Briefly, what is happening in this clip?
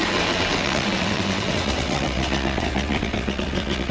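Škoda Fabia S2000 rally car's 2.0-litre four-cylinder engine running steadily at low revs as the car pulls away slowly.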